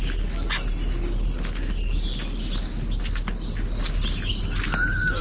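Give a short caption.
Footsteps climbing stone steps, with birds chirping around them.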